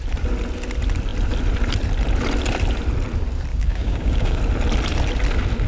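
Wind buffeting the microphone of a mountain bike's action camera as the bike rolls fast down a dirt trail, with the tyres crunching on the dirt and the bike rattling over bumps.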